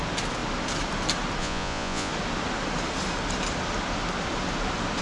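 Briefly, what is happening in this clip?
Wood fire crackling with scattered sharp snaps over a steady low rumble.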